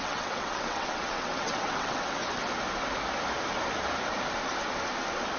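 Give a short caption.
Rain falling fast on wet pavement: a steady, dense hiss of drops splashing on the puddled surface.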